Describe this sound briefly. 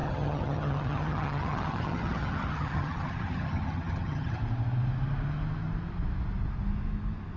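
Road traffic: cars passing on the street, their tyre noise swelling and fading, with wind buffeting the microphone.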